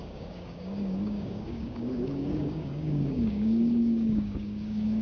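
Jet ski engine out on the water, its pitch rising and falling as it revs and eases off, then holding steady, over a low rumble.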